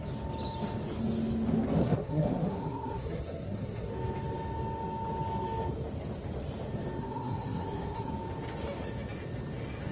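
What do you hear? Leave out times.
Kawasaki C151 metro train running between stations, heard from inside the passenger car.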